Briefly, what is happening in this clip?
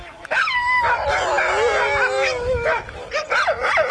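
Dogs yelping and whining together: several high cries at once, sliding up and down in pitch and overlapping.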